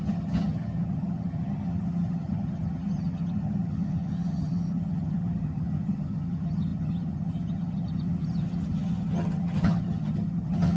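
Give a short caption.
Steady low machine hum, with a few scattered sharp clicks.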